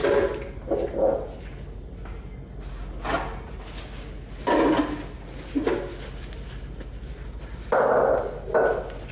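Kitchen clatter: about ten irregular knocks and clinks of dishes, containers and utensils against a counter, the loudest about seven and a half seconds in.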